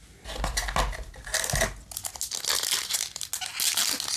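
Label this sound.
booster pack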